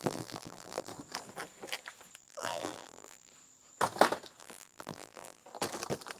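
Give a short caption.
A cardboard shipping box being handled: the lid slid off and the box lifted, tipped and set down, with scraping, rustling and a run of sharp knocks and thumps.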